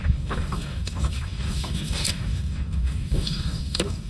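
Steady low rumble of a fishing boat on the water, with scattered small clicks and knocks.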